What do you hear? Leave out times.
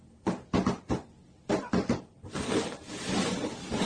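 Paper cups being slid and tapped about on a cardboard box top for a shell game: a few separate taps.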